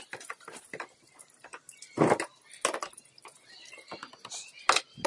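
Irregular clicks and knocks of handling and tool work, with a louder knock about one and a half seconds in and another near the end.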